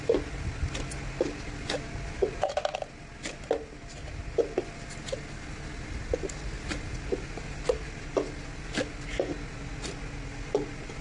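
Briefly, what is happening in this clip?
Light plastic cups being set down and stacked upside down on brick paving, one after another.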